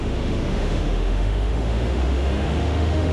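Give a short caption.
Wind noise rumbling on a camera microphone on a moving bicycle, mixed with tyre noise and passing road traffic.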